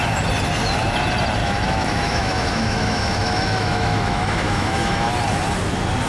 Plateia Neou Frouriou, Corfu, Greece - New Fortress Square - Πλατεία Νέου Φρουρίου
People are talking. The sound of a vacuum cleaner coming from a nearby bar. The square is situated next to Xenofontos street.